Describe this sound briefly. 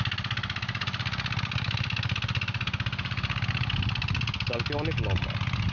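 An engine running steadily at a constant speed, a low even hum with a hiss over it, with no change in speed.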